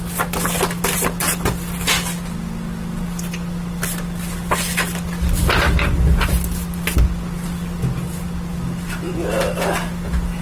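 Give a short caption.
Tarot cards being shuffled by hand.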